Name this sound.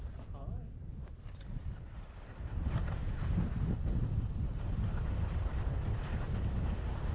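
wind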